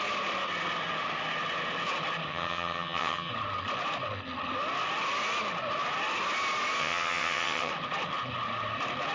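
Onboard sound of an autograss racing car's engine running at high revs on a loose dirt track, the revs dropping and climbing again a couple of times through the corners.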